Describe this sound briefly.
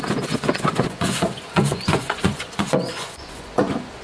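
Liquid poured from a metal jerry can into a plastic tub over a diesel engine's crankcase.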